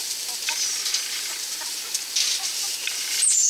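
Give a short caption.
Chickens foraging in grass: scattered small clicks of pecking and scratching, with high-pitched bird chirps and trills.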